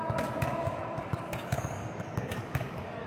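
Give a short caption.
Volleyballs being hit and bouncing on a gym court: many irregular sharp thuds, overlapping, with short high squeaks between them.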